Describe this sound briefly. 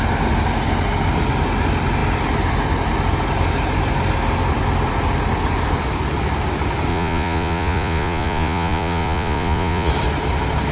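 A Kenworth dump truck's diesel engine running steadily while the hydraulic hoist raises the tipper body to dump its load of gravel.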